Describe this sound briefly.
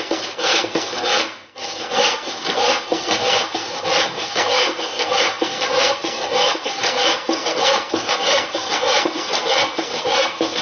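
Freshly sharpened crosscut handsaw cutting through maple in quick, even strokes, with a steady ringing tone under the rasp.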